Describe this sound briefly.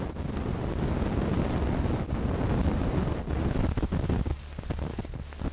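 Steady low rumbling noise with a low hum and hiss, broken by frequent brief crackles and dropouts; no narration.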